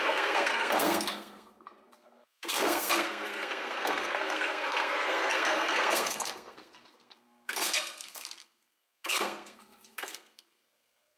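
Dual-shaft shredder's cutter discs crunching and cracking clear hard objects, in several loud bursts that cut off suddenly into near silence between them.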